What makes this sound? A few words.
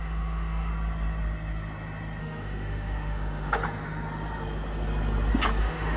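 telehandler engine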